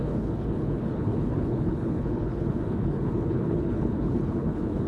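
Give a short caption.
Car driving, heard from inside the cabin: steady engine and tyre rumble on the road.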